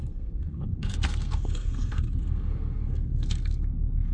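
Daiwa Saltiga 5000 spinning reel being worked, a run of mechanical clicks over a steady low rumble.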